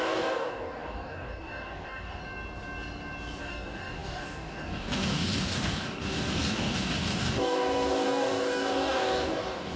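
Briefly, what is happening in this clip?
Air horn of CSX GE freight locomotives sounding as the train approaches.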